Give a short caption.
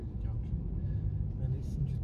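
Steady low rumble of a car driving, heard from inside the vehicle.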